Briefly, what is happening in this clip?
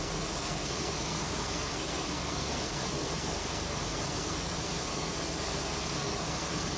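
DeLorean DMC-12's PRV V6 idling steadily with the air conditioning switched on. The idle speed control has raised the engine to about 950 RPM, a 100 RPM bump to carry the A/C load.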